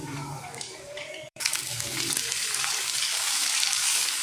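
Sesame lachha paratha frying in ghee on a tawa griddle: a steady sizzle that cuts in loudly about one and a half seconds in, after a quieter stretch and a brief gap.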